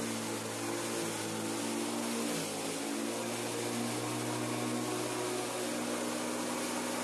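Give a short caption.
WOLF-Garten A340E corded electric rotary lawnmower running while cutting grass: a steady motor whine that sags briefly in pitch a few times as the blade takes load.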